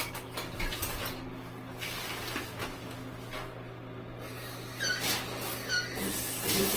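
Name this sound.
shower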